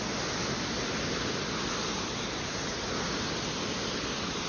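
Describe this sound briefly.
Steady rushing noise of wind and sea on open water, with low rumble from wind on the microphone; it starts and stops abruptly with the footage.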